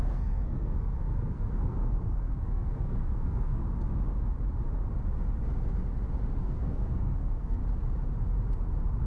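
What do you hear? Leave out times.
A car driving at steady speed: a constant low rumble of road and engine noise.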